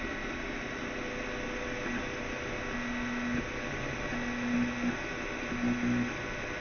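Anet A8 3D printer running: a steady hum from its cooling fans, with the stepper motors giving a short whining tone several times as the print head moves along the outline of the first layer.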